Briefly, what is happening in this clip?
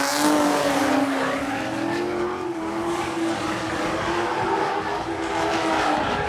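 Two drift cars, a Corvette and a BMW E36, in a tandem run: engines revving up and down again and again over the screech of sliding tires. The sound changes abruptly a few times.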